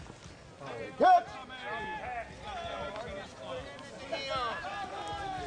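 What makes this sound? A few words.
voices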